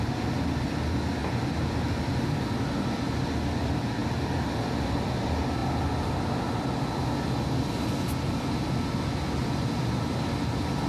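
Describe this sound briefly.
Hudson-Bergen Light Rail car running at speed, heard inside the car: a steady running noise of wheels on rail with a few faint steady whine tones above it.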